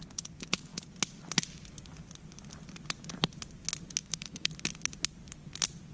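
Wood campfire of split logs crackling and popping: irregular sharp pops, several a second, over a steady low background, with a few louder pops standing out.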